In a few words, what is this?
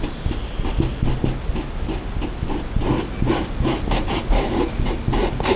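paintbrush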